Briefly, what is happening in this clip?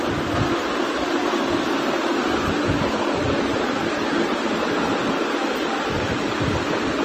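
Steady rushing background noise, like a fan or air conditioner running, even in level with no breaks.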